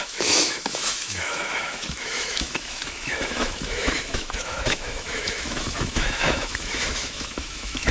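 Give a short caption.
Mountain bike riding fast down a rocky trail covered in fallen leaves: tyres rolling and crunching through the leaf litter, with constant clattering and knocking as the bike rattles over rocks and roots, over a low rumble of wind on the camera microphone.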